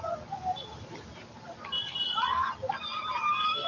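People's voices out in the street, with loud, high drawn-out calls or cries in the second half.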